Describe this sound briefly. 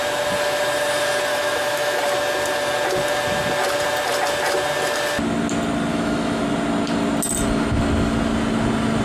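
Steady hum of an industrial sewing machine's motor running between stitching runs, with light rustling and knocks as the denim jeans are handled.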